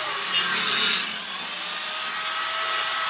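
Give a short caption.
Miter saw making repeated plunge cuts to cut a row of slots in a wooden board.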